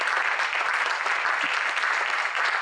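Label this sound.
applause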